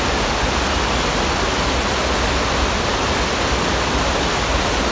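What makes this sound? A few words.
stream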